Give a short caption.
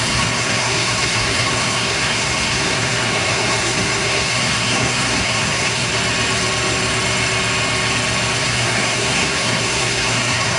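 A CNC-converted 9x20 benchtop lathe running steadily through a finish pass on a turned fitting: an even motor hum and whine over a steady hiss, with no change in level.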